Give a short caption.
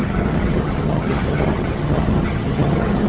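Inside a TRA EMU700 electric multiple unit running at speed: a steady rumble of wheels on rail with a low hum, heard through the carriage.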